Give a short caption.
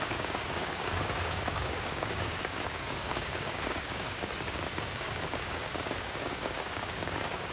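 Steady tropical rain falling on forest leaves and a wet dirt track, with low rolling thunder swelling up a few times.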